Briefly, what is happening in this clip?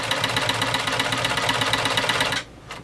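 Omega 307 sewing machine running under power, stitching through three layers of thick leather.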